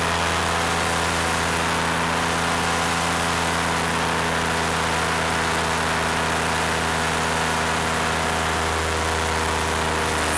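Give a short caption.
Paramotor engine and propeller running steadily in flight, heard loud and close from the pilot's harness.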